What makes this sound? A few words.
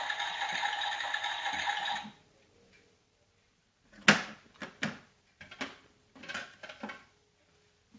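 toy washing machine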